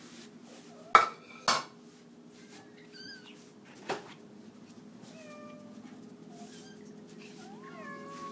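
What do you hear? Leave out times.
House cats meowing again and again, short calls that rise and fall, begging at feeding time.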